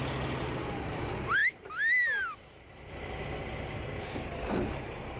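A two-part wolf whistle, a quick rising note then a note that rises and falls, about one and a half seconds in, over a steady engine hum.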